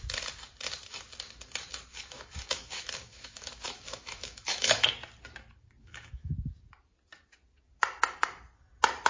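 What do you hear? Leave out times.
A plastic toy knife cuts a toy watermelon apart, the halves tearing free with the scratchy rasp of hook-and-loop fastener.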